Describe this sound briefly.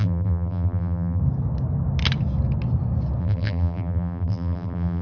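Small, sharp clicks and taps of small carburetor parts being handled and fitted back together, scattered irregularly about a dozen times, over a steady low background hum.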